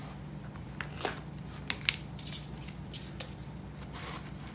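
Scissors snipping a slit into a stuffed paper-plate body, a series of short sharp cuts and clicks, followed by paper and cardboard rustling as a cardboard beak is pushed into the slit near the end.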